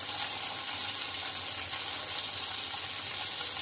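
Grated ginger, chopped garlic and green chilli sizzling steadily in hot oil in a nonstick pan, a continuous hiss with fine crackling.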